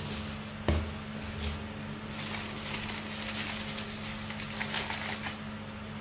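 Hands kneading a soft oat-and-raisin dough on a countertop: a dull thump about a second in and a softer one shortly after, then faint sticky pressing and patting sounds. A steady low hum runs underneath.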